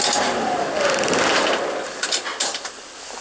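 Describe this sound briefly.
Interior running noise of a Karosa B731 city bus.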